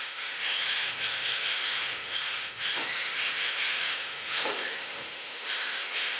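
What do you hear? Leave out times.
Electric motors and gear drivetrains of two Tamiya TT-01E RC drift cars, each with a 20-turn brushed motor, whining as they rev up and down continuously, with a few short knocks.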